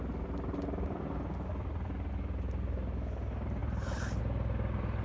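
Propeller engine of a small aircraft flying over, a steady low drone that grows slowly louder as it approaches.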